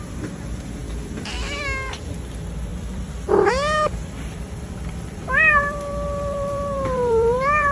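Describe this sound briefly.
Domestic cat meowing: three short meows.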